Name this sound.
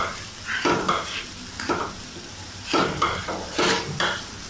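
stirring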